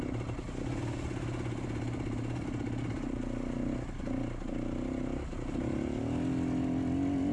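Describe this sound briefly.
GasGas MC125 two-stroke motocross bike engine being ridden hard, its pitch rising and falling over and over as the throttle is worked and gears change.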